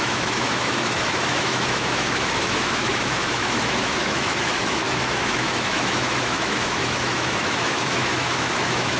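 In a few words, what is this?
river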